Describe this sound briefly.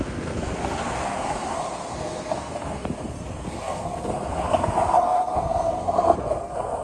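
Skis sliding and carving on groomed snow at speed, a continuous scraping hiss, with wind rushing over the phone's microphone and low rumble.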